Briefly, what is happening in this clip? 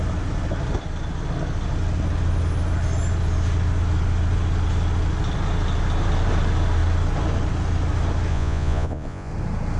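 Truck driving on the road.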